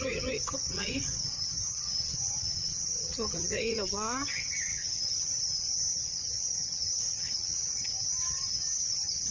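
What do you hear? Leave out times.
A steady, high-pitched insect chorus, faintly pulsing, running unbroken throughout.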